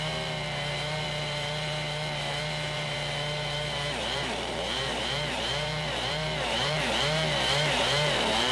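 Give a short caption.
Chainsaw running at a steady high speed.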